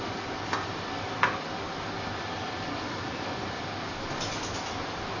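Steady room hum like a running fan, with two light clicks a second or two in and a few faint ticks later, as of a utensil touching a plate while green chutney is spread on bread.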